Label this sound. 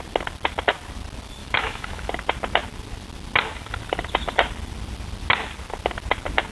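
BB gun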